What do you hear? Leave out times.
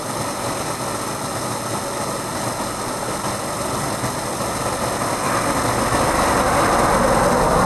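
A vehicle passing by.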